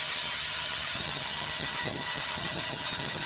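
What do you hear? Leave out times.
Sawmill band resaw running as white meranti planks are fed through it and ripped into boards, with a steady mechanical whine and rattle.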